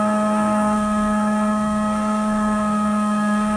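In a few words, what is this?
espresso machine pump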